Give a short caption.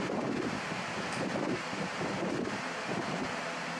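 Plastic Lego bricks clattering and clicking as they are pressed together and rummaged through in a loose pile on a tabletop.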